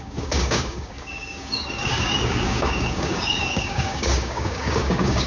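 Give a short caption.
Cardboard boxes being handled and set down on a gravity roller conveyor, with sharp thuds as cases land.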